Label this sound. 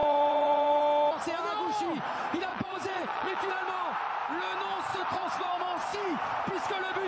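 stadium crowd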